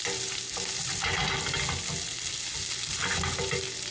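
Whole spices, ginger and red chillies sizzling in hot oil in a pan on a low flame, with a spoon stirring and scraping against the pan; the loudest scrape comes about a second in.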